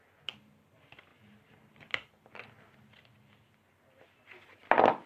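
Fingerboard's plastic and card packaging being handled and cut open: scattered small clicks and taps, then one loud crackle of plastic about four and a half seconds in.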